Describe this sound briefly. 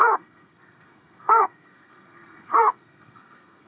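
A pond animal calling.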